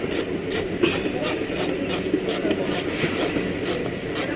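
Irregular sharp clicks and light knocks, roughly two a second, of a screwdriver and plastic parts being worked in a car door's armrest switch housing, over a steady low mechanical drone.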